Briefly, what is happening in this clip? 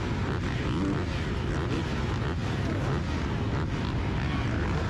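Several motocross bike engines revving together, their pitches overlapping and rising and falling continuously.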